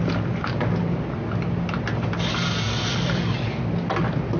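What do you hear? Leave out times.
Small Ryobi cordless drill-driver whirring in several short runs, its whine rising in pitch as it backs screws out of the trimmer's plastic housing. Sharp clicks of screws and plastic parts being handled come in between.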